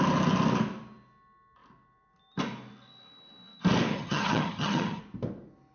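Cordless drill/driver running in two bursts as it drives screws into plywood: the first stops about half a second in, a click follows, and a second, stop-start burst of just over a second comes about three and a half seconds in.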